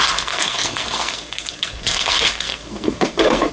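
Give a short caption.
Baseball card pack wrappers torn open and crinkled by hand while the cards are shuffled and stacked, an irregular rustle with sharp crackles now and then.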